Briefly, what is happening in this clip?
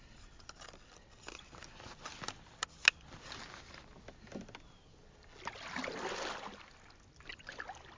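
Small clicks and knocks around a canoe afloat on calm water, with light sloshing and dripping.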